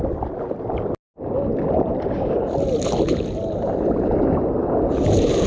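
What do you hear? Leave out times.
Surf and whitewater rushing and splashing around a water-level action camera, with wind buffeting the microphone.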